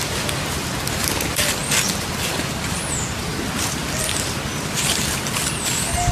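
Several faint, short high-pitched squeaks or chirps, a second or so apart, over a quiet background, with a couple of light clicks about a second in.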